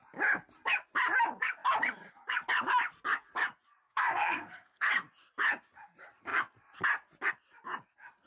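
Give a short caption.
Miniature pinschers barking: rapid strings of short, sharp barks, repeated over and over with only a few brief pauses.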